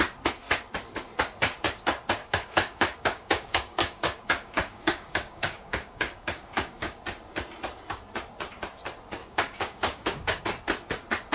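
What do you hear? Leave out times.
Fingertips tapping rapidly on the scalp in a self-massage.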